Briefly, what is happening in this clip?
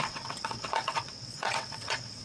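Scattered small clicks and knocks of hands handling the plastic case and parts of a portable cassette player during reassembly, over a steady high-pitched whine.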